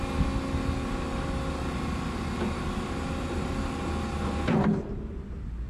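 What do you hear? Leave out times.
Hydraulic power unit of a high-rise scissor lift table.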